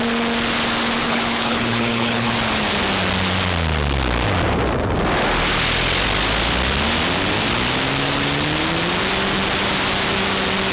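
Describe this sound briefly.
Electric motor and propeller of an RC Edge 540 aerobatic plane heard from an onboard camera.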